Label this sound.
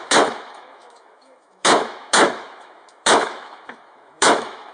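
pistol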